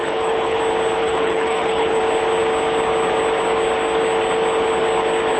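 Steady electrical hum with hiss on a broadcast audio feed, one held mid-pitched tone standing out and nothing changing.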